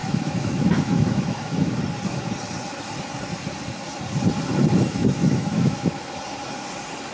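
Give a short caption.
1951 Robert Stephenson & Hawthorn M4 4-6-2 steam locomotive standing at the platform, hissing steam steadily over a faint steady tone.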